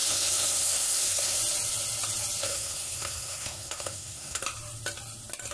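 Wet ground masala paste hitting a hot pan and sizzling loudly, the hiss fading slowly over several seconds. From about halfway through come sharp clinks of the spatula and jar against the steel pan as the paste is scraped out.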